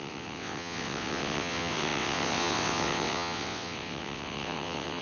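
Surf breaking and washing up a sandy beach, swelling to its loudest about halfway through, with wind on the microphone.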